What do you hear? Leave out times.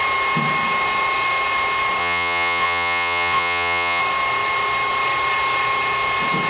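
Wilton 2456 geared-head drill press with a multi-spindle head running, its gearbox giving a steady gear whine.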